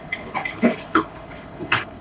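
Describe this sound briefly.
Metal tweezers clicking and tapping against a paper board as flower petals are laid out one by one.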